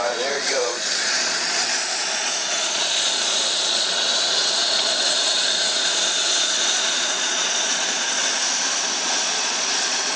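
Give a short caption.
Small turbine engine of an RC model F-16 jet running steadily on the ground, a loud even rush with a thin high whine.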